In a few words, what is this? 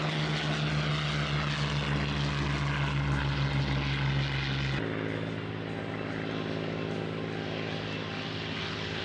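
aircraft engine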